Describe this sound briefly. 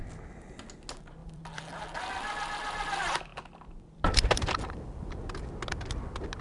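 Cordless drill-driver spinning a bolt on a VW 1.9L ALH TDI engine.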